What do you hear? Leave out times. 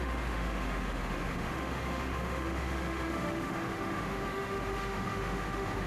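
JCB 4CX Stage V backhoe loader's turbocharged four-cylinder diesel engine idling steadily.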